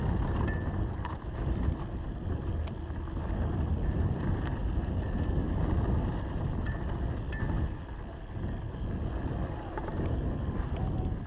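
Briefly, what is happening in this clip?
Mountain bike ridden fast down a dirt and gravel slalom course: wind buffeting the microphone over the tyres' crunch on dirt. Sharp clicks and rattles from the chain and bike come through all along as it goes over bumps and berms.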